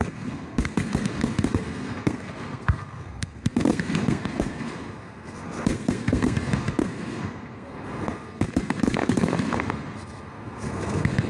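Aerial fireworks going off: rapid clusters of sharp bangs and crackling pops, one volley every two seconds or so, with a constant background hiss between the volleys.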